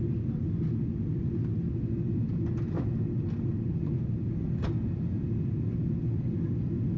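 Steady cabin rumble of a Boeing 777-300ER in flight, heard from a window seat: engine and airflow noise, low and even. A few faint clicks come through about two and a half and four and a half seconds in.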